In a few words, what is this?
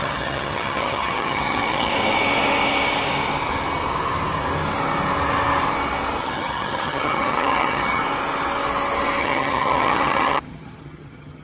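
heat gun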